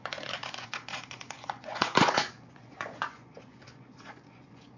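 Close-miked eating sounds from a person at the table: a dense run of small clicks and smacks, loudest about two seconds in, then thinning to scattered clicks.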